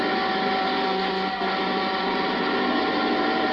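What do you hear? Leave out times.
Improvised experimental noise: several steady held drone tones layered over a dense, grainy buzzing texture.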